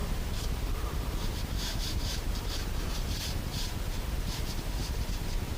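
Paintbrush dragged across textured watercolour paper in a dry-brush technique: a run of short scratchy swipes, most of them close together between about two and four seconds in.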